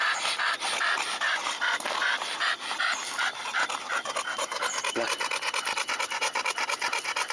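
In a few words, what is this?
dog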